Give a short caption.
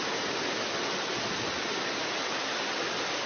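Waterfall pouring down a rock face onto stone and a shallow pool at close range: a steady, even rush of water with no breaks.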